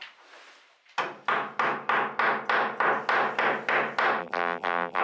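Rapid, even hammering, about three strikes a second, driving an old rusty nail. The strikes start about a second in, with a low ring under them.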